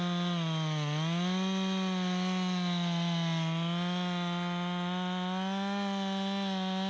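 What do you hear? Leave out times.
Two-stroke chainsaw revving up and down in short bursts.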